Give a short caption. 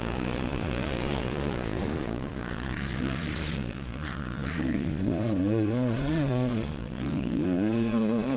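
A 450cc four-stroke motocross bike engine at race pace, heard from on board. Its pitch rises and falls over and over as the throttle is opened and chopped.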